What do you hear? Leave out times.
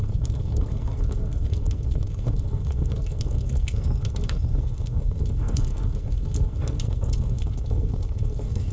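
Fire crackling: irregular sharp crackles and pops scattered over a steady low rumble.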